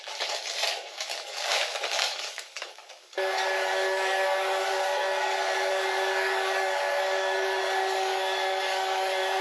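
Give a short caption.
Irregular scraping and handling noise.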